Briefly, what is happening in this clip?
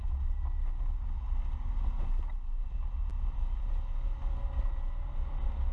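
Toyota AE86 Sprinter driving along, heard from inside the cabin.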